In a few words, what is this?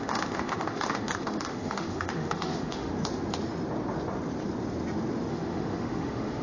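applause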